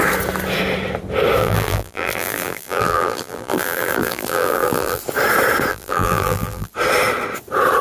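A hiker's heavy, rhythmic panting close to the microphone, a breath about every second or less, from the exertion of climbing a steep mountain path. Short clicks of footsteps on the trail sound between the breaths.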